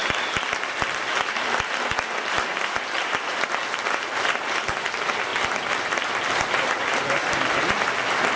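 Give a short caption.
Audience applauding steadily after the final dance.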